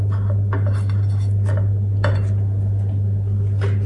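Table knife scraping and clicking as it spreads soft cream on a pancake and dips into a plastic tub: a string of short scrapes and light clicks over a steady low hum.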